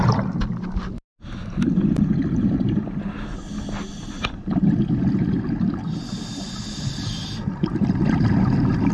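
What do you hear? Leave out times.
Scuba diver breathing through a regulator underwater: a hissing inhale through the demand valve.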